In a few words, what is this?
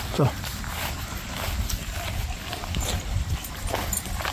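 dog rustling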